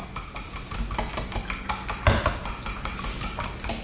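A fork beating eggs by hand in a bowl: a rapid, even run of clicks as it strikes the bowl.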